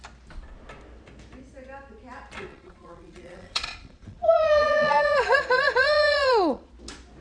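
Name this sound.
voice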